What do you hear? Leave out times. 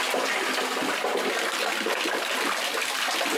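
Thin waterfall splashing into a rock pool.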